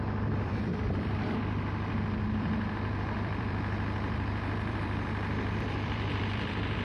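Hyundai crawler excavator's diesel engine running steadily while the machine digs, a constant low drone.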